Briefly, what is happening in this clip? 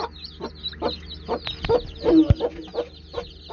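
Newly hatched chicks peeping, a rapid stream of short, high, falling chirps.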